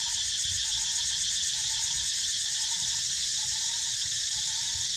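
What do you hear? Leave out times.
Dense insect chorus, a steady high shrill buzzing.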